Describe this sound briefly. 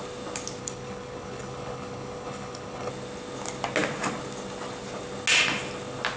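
Sharp plastic clicks and light taps from a hard plastic mussel-shell fishing lure being handled and pressed shut.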